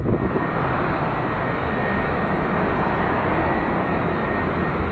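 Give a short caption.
Twin-engine jet airliner's engines at takeoff power during the takeoff roll.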